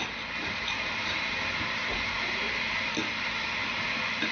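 Knife and fork clicking against a ceramic plate a few times, short sharp taps, as a flaky pastry sausage roll is cut and a piece is picked up, over a steady background hiss.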